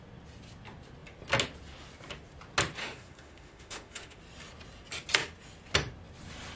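Thin spruce capstrip clicking and knocking against a wing-rib jig as it is pressed and fitted into place: a string of short, sharp clicks, four of them louder than the rest.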